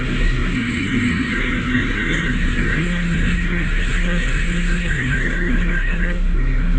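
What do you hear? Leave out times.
Storm wind and heavy rain with the steady low hum of vehicle engines.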